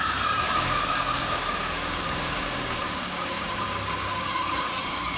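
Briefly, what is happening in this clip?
The 1960 International Metro's engine running for the first time in over 30 years.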